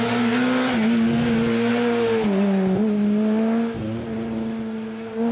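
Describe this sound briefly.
Skoda Fabia S2000 rally car's two-litre four-cylinder engine revving hard and held high, dipping briefly and climbing again many times as it shifts and brakes for corners.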